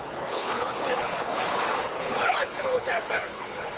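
Street traffic noise as a large vehicle passes, with a short hiss about half a second in. Voices are heard under it.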